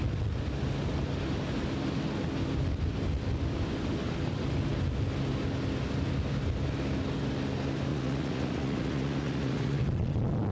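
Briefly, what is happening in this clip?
Turbine-powered offshore powerboat running at high speed: a steady engine sound with a faint high whine over the rush of water and wind.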